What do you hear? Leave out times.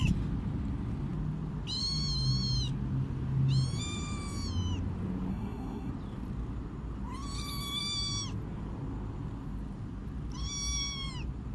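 Cats meowing one call at a time. First a tabby-and-white cat gives an arched meow.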